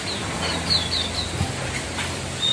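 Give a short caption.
Javan bush lark (branjangan) calling: short, high chirps and quick falling notes, scattered irregularly.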